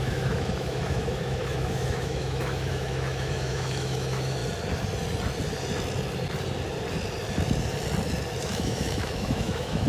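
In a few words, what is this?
engine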